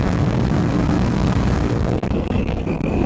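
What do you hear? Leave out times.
Suzuki SV650 V-twin motorcycle running at highway speed under heavy wind rumble on the microphone.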